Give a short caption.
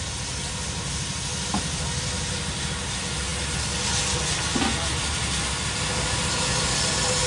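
Water spraying hard from a hose spray wand onto a boat and its trailer.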